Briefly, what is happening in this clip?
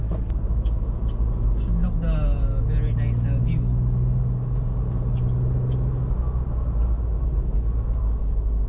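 SUV engine heard from inside the cabin while driving over desert sand dunes: a continuous low rumble whose engine note swells and settles a few times as the revs change.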